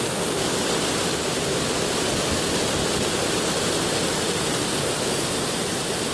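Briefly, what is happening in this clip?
Water rushing and splashing through a turning water wheel.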